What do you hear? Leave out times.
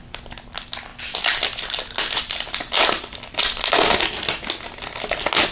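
A basketball trading-card pack wrapper being torn open and crinkled.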